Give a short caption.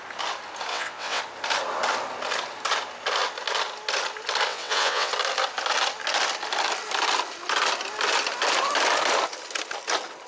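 Small radio-controlled Hymer motorhome model driving along, its electric drive and plastic gearbox giving a rapid, rhythmic mechanical clicking.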